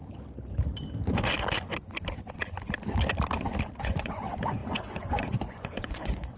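Kayak paddles splashing and knocking in shallow water, with a busy run of sharp splashes and clacks from about one and a half seconds in.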